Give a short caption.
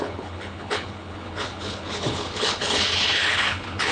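A sheet of white paper rustling as it is handled.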